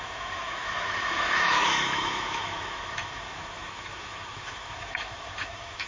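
A motor vehicle passes, faint, its sound rising to a peak about two seconds in and then fading away. A few faint sharp ticks follow in the second half.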